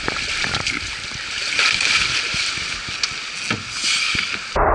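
Fast creek water rushing steadily alongside a jet boat, with scattered knocks and bumps as a man clambers over the side onto the hull. Near the end the sound cuts abruptly to a louder, steady rushing noise.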